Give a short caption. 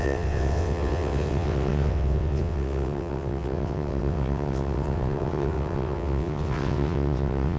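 Road traffic of cars and motorbikes: a continuous loud engine rumble that swells and eases a little as vehicles pass.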